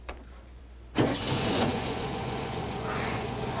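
Volkswagen Beetle's air-cooled flat-four engine starts suddenly about a second in and then runs steadily. The long-abandoned car fires up at once.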